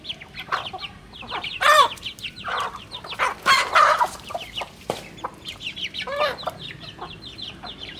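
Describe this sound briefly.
Chickens clucking as they feed.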